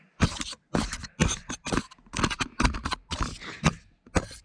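Handling noise from a child grabbing the camera: fingers scraping, rubbing and bumping right on the microphone in a rapid, uneven run of loud scrapes and knocks.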